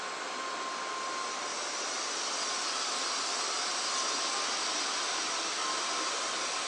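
N700S Supreme shinkansen pulling out of the platform: a steady rush of running and air noise, with a faint steady whine that comes and goes and a slight swell midway as the cars slide past.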